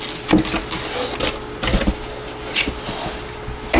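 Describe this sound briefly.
Large cardboard sheets being handled: cardboard rubbing and sliding.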